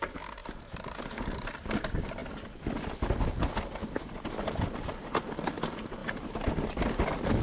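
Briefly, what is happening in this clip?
Mountain bike ridden down a rough, rocky trail: a continuous clatter and rattle of the frame, chain and tyres over the ground, with many sharp knocks and a couple of brief lulls.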